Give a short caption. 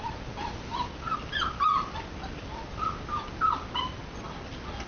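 A litter of young puppies whimpering and squeaking in short, high cries, one after another.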